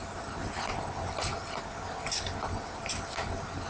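Hockey trading cards being handled and sorted by hand: faint, with a string of light, sharp clicks and flicks as the card edges knock and slide against each other, starting about half a second in.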